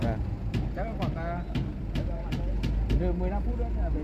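Low steady rumble of a heavy truck's engine idling under people talking, with a scatter of sharp clicks.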